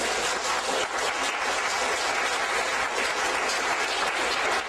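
An audience applauding: steady clapping from a seated crowd.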